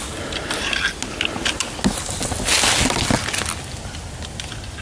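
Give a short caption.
Footsteps crunching and rustling in dry fallen oak leaves: a few scattered crackles.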